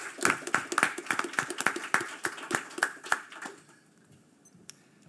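A small audience applauding with rapid, dense clapping that dies away after about four seconds, followed by a single sharp click.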